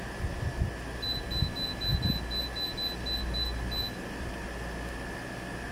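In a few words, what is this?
air conditioner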